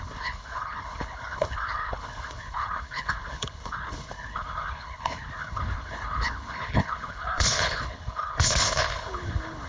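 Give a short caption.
A large flock of snow geese calling continuously, many overlapping honks and yelps. About a dozen sharp bangs cut through, several in quick bunches, and they are the loudest sounds.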